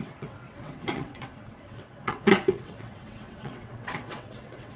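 Screwdriver turning the screws in a plastic rice cooker's housing: scattered clicks and knocks of metal on plastic, the loudest about two and a half seconds in.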